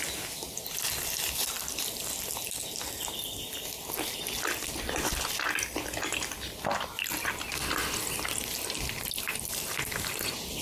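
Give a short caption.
Close-up eating sounds of a person chewing food, with scattered wet smacks and sharp mouth clicks, and soft squishing as a gloved hand picks food from a bowl.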